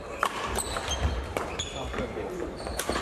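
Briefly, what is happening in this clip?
Badminton play in a large, echoing sports hall: repeated sharp racket strikes on shuttlecocks and footfalls on the hall floor, over indistinct background voices.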